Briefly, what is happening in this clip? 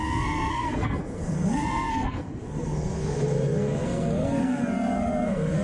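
An FPV quadcopter's Stout V3 brushless motors and propellers whining.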